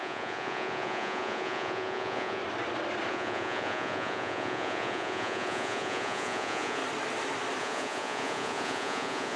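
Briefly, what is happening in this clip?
IMCA Sport Modified dirt-track race cars' V8 engines running hard at racing speed, several cars together making a loud, continuous drone whose pitch wavers as they lap.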